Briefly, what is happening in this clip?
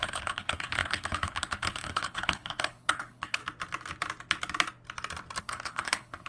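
Fast typing on a Logitech K835 TKL aluminium-framed mechanical keyboard with TTC Red linear switches: a dense run of keystroke clacks with a few brief pauses.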